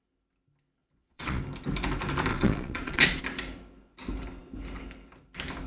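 Key turning in an opened Folger Adams jail-cell lever lock, with the levers and bolt clicking and scraping as the mechanism is worked by hand. It comes in several bursts, starting about one and a half seconds in. With the cover plate off, the loose parts do not work the same and the key does not turn smoothly.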